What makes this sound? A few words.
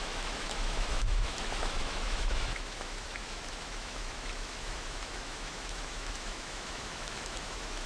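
rain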